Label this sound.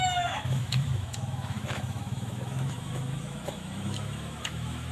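rooster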